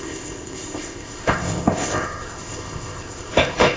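Sharp knocks and clinks of metal cookware, two loud ones in quick succession near the end, over a faint frying sizzle.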